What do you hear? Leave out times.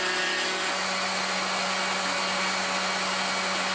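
Proxxon IBS/E rotary tool running steadily as a CNC router spindle, its bit milling a shallow contour into a wooden board. Over it.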